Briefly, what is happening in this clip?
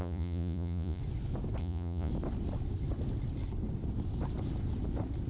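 Wind buffeting the microphone of a camera on a mountain bike rolling down a wet dirt road: a loud, steady low rumble. Scattered short ticks come from the tyres on the muddy, gritty surface.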